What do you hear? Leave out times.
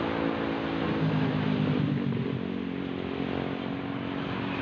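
Coach buses and cars passing at speed on a toll road: a continuous rush of tyres and engines.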